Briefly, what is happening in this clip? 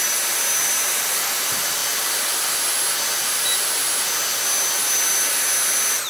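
Dyson cordless stick vacuum running at maximum power with a high-pitched whine.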